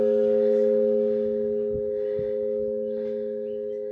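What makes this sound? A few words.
church bell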